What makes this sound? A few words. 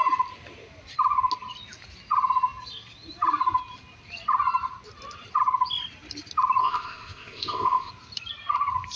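bird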